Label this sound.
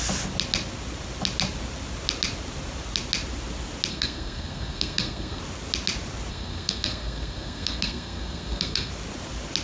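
flashlight switch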